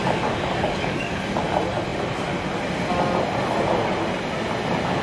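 Container freight train's flat wagons rolling past, a steady loud noise of wheels running on the rails.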